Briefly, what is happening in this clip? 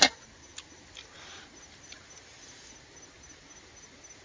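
Cooked curried chicken being torn apart by hand.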